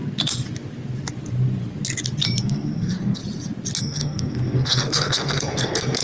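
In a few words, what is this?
metal clicks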